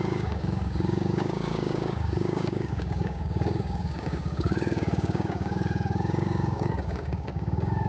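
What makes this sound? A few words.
motorcycle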